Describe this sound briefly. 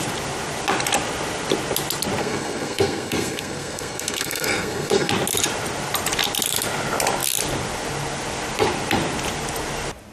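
Hand tools working metal hardware on a main rotor blade during assembly: irregular sharp clicks and short rasping strokes, like a ratchet being worked.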